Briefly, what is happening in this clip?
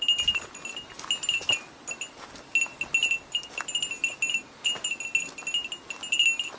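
A small metal bell, a hiker's bear bell, jingling over and over in an uneven walking rhythm, with light footsteps crunching on dry twigs and leaf litter.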